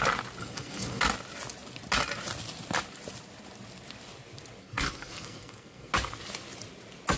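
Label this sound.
wood chopping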